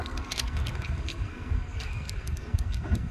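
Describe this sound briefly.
Outdoor wind rumbling on a handheld phone microphone, with handling noise and scattered clicks as it is carried along a car.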